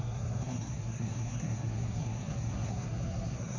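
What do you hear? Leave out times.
Parked fire apparatus idling: a steady low engine hum, with a faint, steady high-pitched whine above it.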